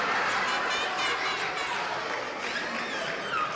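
A live audience of children and adults laughing and exclaiming all at once, a loud mass of overlapping voices that eases off near the end.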